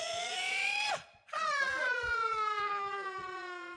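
A man's long drawn-out hype shouts into a microphone: one cry rising in pitch for about a second, then after a brief break a longer cry slowly falling, an excited reaction to the end of a rap battle verse.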